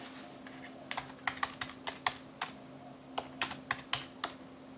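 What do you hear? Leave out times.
Typing on a computer keyboard: a run of about a dozen keystrokes, unevenly spaced, with a steady low hum underneath.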